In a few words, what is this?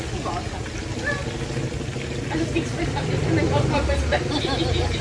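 truck engine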